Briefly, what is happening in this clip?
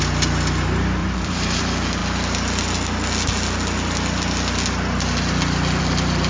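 Electric arc welding on the steel underbody of a bus: a steady sputtering crackle over a low hum.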